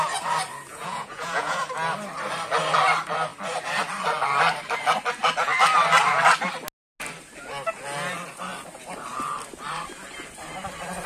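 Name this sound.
goose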